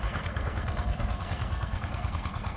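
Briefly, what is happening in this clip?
Wind buffeting the microphone: a low, fluttering rumble, with a couple of faint clicks.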